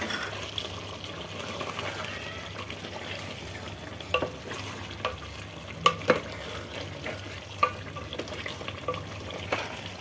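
Chicken yakhni bubbling and sizzling on full flame in an aluminium pot while fried onions are stirred in with a spoon, with a few sharp clicks of the spoon knocking against the pot.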